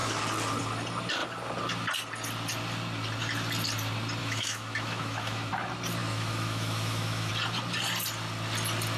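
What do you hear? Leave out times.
Steady hum of small electric motors in RC model construction machines, a model screening plant's conveyor and an RC excavator, with scattered sharp clicks and ticks of grit and small stones dropping off the conveyor into a plastic dump bed.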